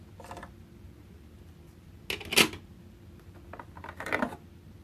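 LEGO plastic plates clicking and clattering as the court's tan floor section is pried off its studs and lifted away. There are three short clatters, the loudest about two and a half seconds in.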